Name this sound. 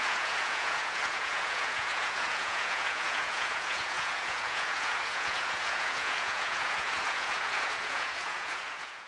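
applause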